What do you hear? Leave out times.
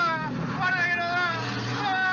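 Six-cylinder car engine racing on dirt, heard from inside the car, its pitch climbing in long pulls and dropping back several times.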